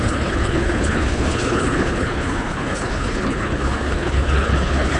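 Steady low rumble of wind and rolling noise on the microphone of a camera riding on a moving bicycle, with a few faint ticks.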